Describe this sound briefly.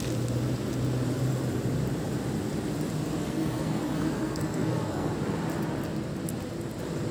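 Steady low hum of an engine running at idle, with a constant pitch and a noisy rumble underneath.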